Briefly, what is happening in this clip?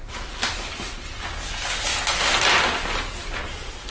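Irregular rustling and crinkling of clothes and packing materials being handled, with a few light clicks and knocks.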